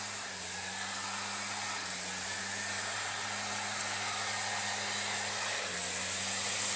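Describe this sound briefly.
Zenoah EBZ5100 backpack leaf blower's two-stroke engine running steadily at working speed, with the rush of air from the blower tube.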